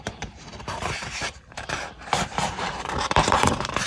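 A picture book's paper page being turned by hand: soft rustling and scraping of the paper, with two sharper flaps about three and a half seconds in.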